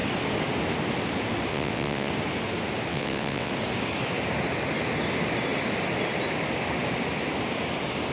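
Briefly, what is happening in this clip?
Steady rushing of the Sava Bohinjka river in flood after heavy rain, fast, high water that has broken out of its riverbed.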